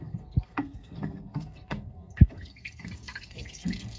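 Water dripping and trickling in an opened Groco raw-water strainer for a boat's air conditioner as its cap is unscrewed and lifted off. A few plastic clicks and knocks come from the cap, the loudest about two and a half seconds in.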